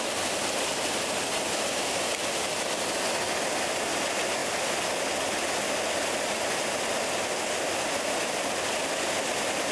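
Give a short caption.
Heavy rain pouring down, a loud, steady hiss without a break.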